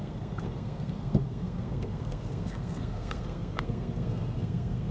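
Steady low rumble inside a car's cabin as it rolls slowly in strong storm wind, with a few faint ticks and one brief knock about one and a half seconds in.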